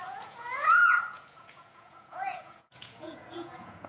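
A toddler's high voice calling out without words, rising and falling in pitch, loudest about a second in, with a shorter call about two and a half seconds in, over the faint hiss of water spraying from a garden hose.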